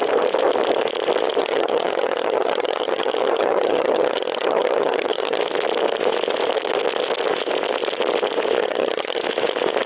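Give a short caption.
Steady hissing, crackling road noise of bicycle tyres rolling on wet pavement.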